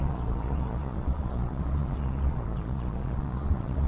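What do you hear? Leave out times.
Outdoor ambience: a steady low rumble of wind on the microphone, with faint scattered bird chirps.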